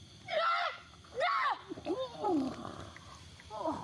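A woman's high-pitched wordless shrieks and wails, about four in a row with bending pitch, one sliding downward, and a rasping hiss between the third and fourth.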